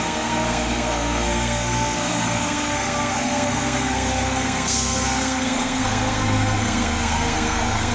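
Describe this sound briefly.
Diesel engines of fire engines running at idle as the rigs creep forward out of the station bays.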